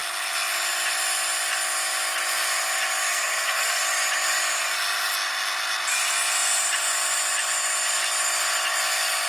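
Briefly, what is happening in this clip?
Belt grinder running with a wooden handle block pressed against the belt.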